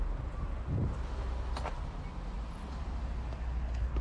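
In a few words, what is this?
wind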